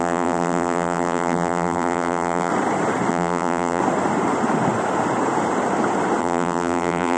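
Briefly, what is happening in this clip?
Steady rush of flowing water, an even hiss at constant level.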